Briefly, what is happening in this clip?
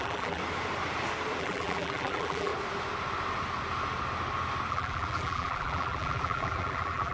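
V/Line N class diesel-electric locomotive (EMD 12-645 two-stroke V12) passing at speed with a passenger train: a steady engine drone under wheel-on-rail noise.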